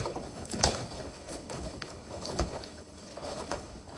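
Scissors cutting open a cardboard box: a few irregular sharp snips with cardboard scraping and rustling.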